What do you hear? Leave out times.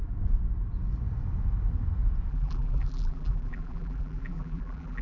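Car driving, heard from inside: a steady low rumble of road and engine noise.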